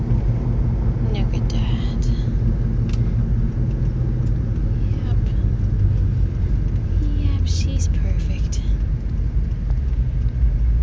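Steady low rumble of a moving car heard from inside the cabin, with faint murmured voices twice.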